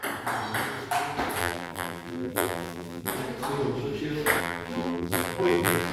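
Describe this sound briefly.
Table tennis rally: the ball clicking off paddles and the table in quick, repeated hits, with a short lull between points.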